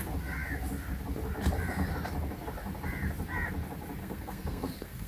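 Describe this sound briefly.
Birds calling faintly.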